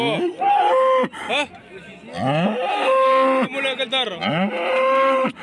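Black-and-white Holstein-type cattle mooing loudly: three long moos, each swooping in pitch and then holding steady.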